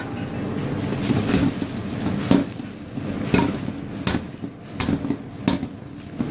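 Lamb and onions sizzling on high heat in an iron wok while the contents are stirred, the utensil scraping and knocking against the wok about once a second.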